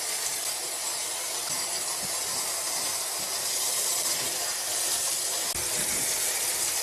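Kitchen tap running hard into a stainless-steel sink, the water hissing and splashing as lettuce and perilla leaves are rinsed under it; the tap is shut off suddenly near the end.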